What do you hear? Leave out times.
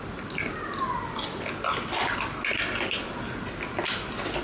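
Close-up eating sounds of KFC fried chicken and chips being chewed: a string of soft, wet mouth clicks and smacks.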